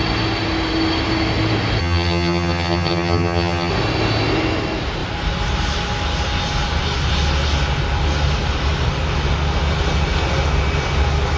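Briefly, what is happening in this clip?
Jet airliner engines running at low taxi thrust.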